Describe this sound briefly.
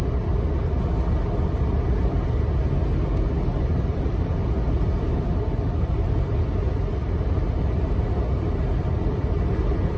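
Steady low rumble of a car driving along a highway, heard from inside the cabin: tyre and engine noise with no distinct passing vehicles.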